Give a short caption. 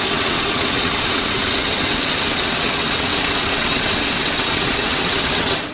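Lego Technic electric motor and plastic gear train running steadily as they turn and tilt a display stand: a continuous gear noise with a steady hum and a high hiss.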